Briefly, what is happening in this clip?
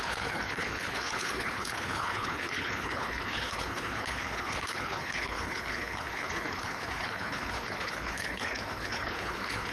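Electric model train running on its track: the steady whir of the locomotive's motor, with many small clicks from the wheels over the rail joints.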